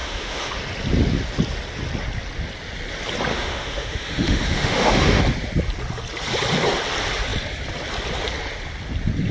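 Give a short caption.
Sea surf washing onto the beach, swelling and ebbing, with wind gusting on the microphone.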